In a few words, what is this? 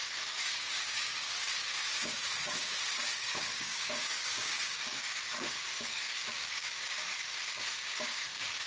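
hiss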